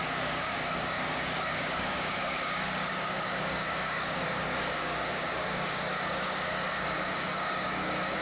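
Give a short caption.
Peterson swingblade portable sawmill running steadily: its engine drives the circular blade as the carriage saws along a log, cutting a timber beam.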